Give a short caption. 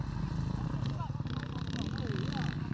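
Off-road enduro motorcycle engine running steadily, heard from a helmet-mounted camera close to the rider.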